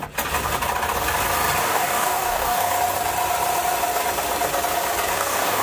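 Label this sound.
reciprocating saw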